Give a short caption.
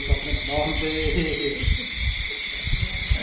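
Steady high-pitched chirring of night insects, unbroken throughout.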